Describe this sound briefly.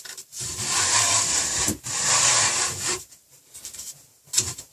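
Heatbed thermistor wire being drawn through holes in an MDF board, rubbing against the wood.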